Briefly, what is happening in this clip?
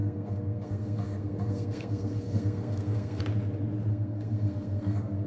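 A steady low hum with a few light clicks and small metallic taps scattered through it, some in short clusters, from hands working on a bicycle disc brake caliper.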